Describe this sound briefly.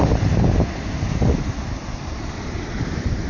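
Sea waves breaking and washing up a sand beach, a steady rushing surf.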